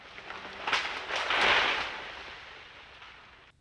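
Crash of a bromeliad plant falling through the forest: a sharp snap about a second in, then a rustling, crackling swell that peaks and dies away, cut off abruptly just before the end. The fall destroys the crab's bromeliad home.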